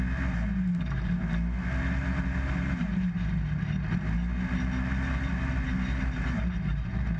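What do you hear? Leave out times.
Polaris RZR 1000 XP side-by-side's twin-cylinder engine under race throttle.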